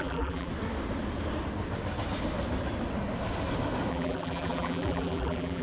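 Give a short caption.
A freight train's high-sided gondola cars rolling past at speed.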